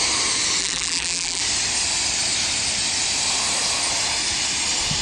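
A large flock of common starlings at a reedbed roost making a steady rushing hiss, with no single call standing out.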